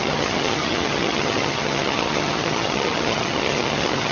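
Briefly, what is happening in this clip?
Waterfall in monsoon flow: a steady rush of water pouring over rock.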